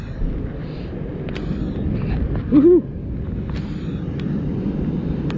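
Steady low rush of water pouring through a spillway, with a few light clicks of handling. About two and a half seconds in comes one short rising-and-falling voice-like call.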